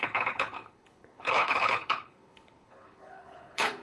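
Loud calls of a domestic fowl: two harsh calls in the first two seconds, then a softer pitched call near the end, broken by a couple of sharp clicks.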